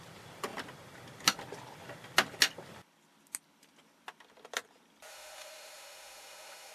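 Sharp plastic clicks and snaps from ink bottles and tank caps being handled on an HP Smart Tank inkjet printer's ink tanks, over a steady hum. A steady whir takes over about five seconds in.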